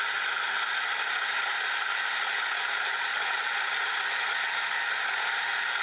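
Nuova Simonelli Grinta electric coffee grinder running steadily, its burrs grinding espresso beans into a portafilter at a grind set too coarse.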